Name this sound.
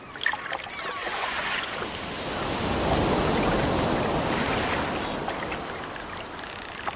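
ocean waves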